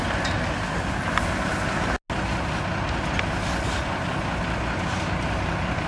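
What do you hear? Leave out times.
Outdoor road-construction din: passing road traffic and truck engines rumbling, with shovels scraping through gravel and cement now and then.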